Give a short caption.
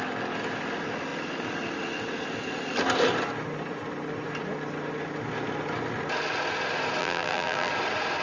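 Bench drill press running with a steady motor hum while the bit bores into wood.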